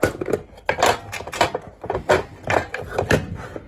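Irregular sharp clicks and knocks, about seven in four seconds, of hard plastic and metal parts of a toasted sandwich maker being handled during its repair.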